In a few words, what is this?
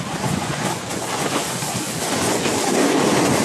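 snowboard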